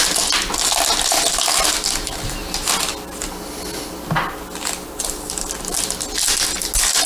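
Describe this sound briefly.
Foil trading-card packs being torn open and crinkled by hand, with the cards inside handled between packs. The tearing and crinkling comes in several separate bursts.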